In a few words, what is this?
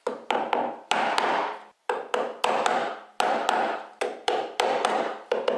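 hammer and chisel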